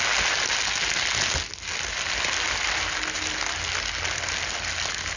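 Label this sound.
bag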